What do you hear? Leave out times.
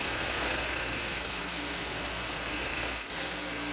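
An engine idling steadily.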